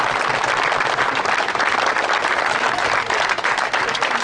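A small crowd applauding: many hands clapping steadily.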